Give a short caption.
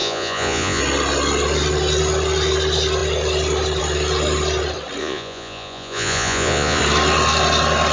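Mahindra 575 DI tractor's four-cylinder diesel engine running hard while hauling a heavily loaded sugarcane trolley, the tractor stuck in cane trash. The engine note sags and climbs back up several times as the driver works the throttle.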